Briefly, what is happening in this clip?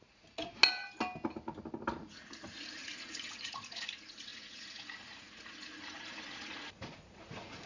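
Ice cubes and a metal spoon clinking against a drinking glass, in two short runs of ringing clinks.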